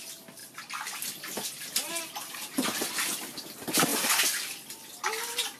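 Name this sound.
water splashing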